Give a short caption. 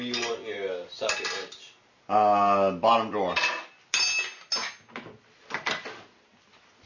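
Small steel tools clinking and knocking against the drill press's cast-iron table and a brass workpiece: a string of sharp metallic clicks.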